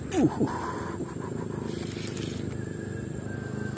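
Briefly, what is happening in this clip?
Small Versus Carbotech 2000 spinning reel being cranked to retrieve a lure: a steady low whirr with fine rapid ticking.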